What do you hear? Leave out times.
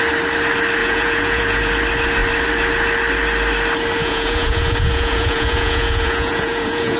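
Steady hum and hiss of a small fan running, with one held tone, and a few soft knocks scattered through.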